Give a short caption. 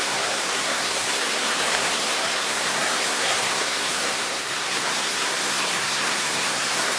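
Small woodland stream running over mossy rocks and little cascades: a steady rush and splash of water.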